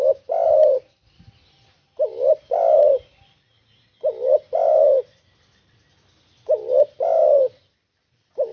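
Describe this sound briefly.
Spotted dove (tekukur) cooing over and over.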